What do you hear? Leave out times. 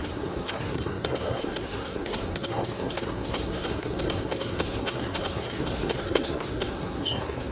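Light, irregular metal clicks and taps as a new rear wheel bearing is fitted and tapped into a Dodge Ram 1500's rear axle housing.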